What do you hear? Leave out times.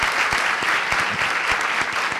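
Audience applauding.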